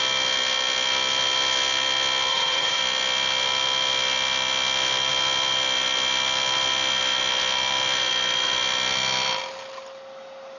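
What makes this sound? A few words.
drill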